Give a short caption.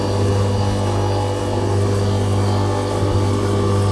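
Electric kitchen mixer motor running steadily, churning waffle batter with flour just added: a constant low electric hum.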